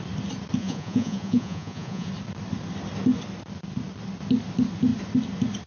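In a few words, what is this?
hand handling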